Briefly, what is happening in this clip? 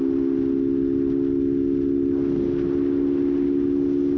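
Honda 160 single-cylinder motorcycle engine, its air filter removed, running at a steady cruising speed at an even, unchanging pitch. Heard from the rider's seat, with wind rushing across the microphone.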